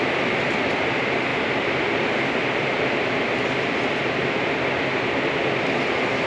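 Steady rushing noise like moving air, even in level and with no distinct events.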